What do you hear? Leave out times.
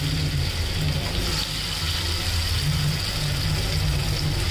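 Lentil-and-onion pakoras deep-frying in hot oil in a kadhai: a steady sizzle that swells in stretches as more dollops of batter are dropped in, over a low steady hum.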